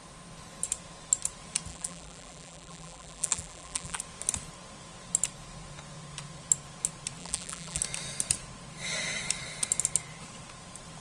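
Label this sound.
computer mouse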